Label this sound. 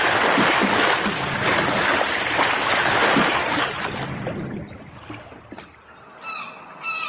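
animal calls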